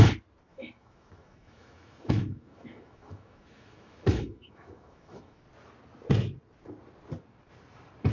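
Dull thuds of bodies landing on a jiu-jitsu grappling mat about every two seconds, as a partner drill in the guard is repeated rep after rep, with a few lighter knocks between them.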